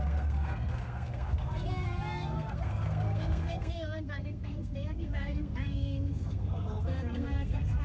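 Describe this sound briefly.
Engine and road rumble of a moving van heard from inside its passenger cabin, with voices chatting over it.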